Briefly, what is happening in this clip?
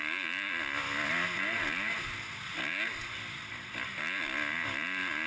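Motocross dirt bike engine revving up and dropping back over and over as the rider accelerates, shifts and rolls off around the track. It is heard from a helmet-mounted camera.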